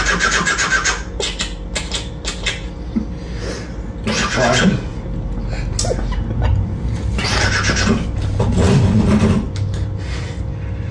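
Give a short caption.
A man imitating a Harley-Davidson motorcycle engine with his mouth.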